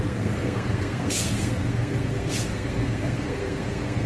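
Engine of a Sinar Jaya Suites Family coach bus running low and steady as it creeps in to dock, with two short hisses of air from its brakes, about a second and a half and two and a half seconds in.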